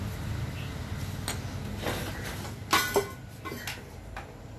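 Metal hand tools, a hammer and a punch, knocking and clinking as they are handled. There are several separate knocks, with the loudest two in quick succession about three seconds in.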